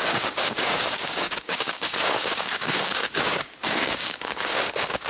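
Footsteps crunching through snow and dry grass and twigs: a dense, continuous crackle.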